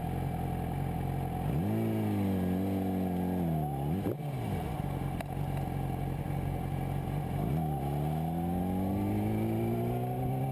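2008 Yamaha R6 inline-four sport-bike engine running at a steady low note, then accelerating away through the gears: the pitch rises, drops back twice at gear changes, and climbs steadily near the end.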